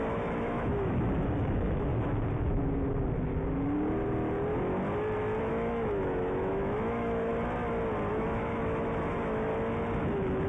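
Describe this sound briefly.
358 cubic-inch small-block V8 of a dirt modified race car at racing speed, heard on board. The engine note rises and falls lap after lap, dropping off into the turns and climbing again as it accelerates out.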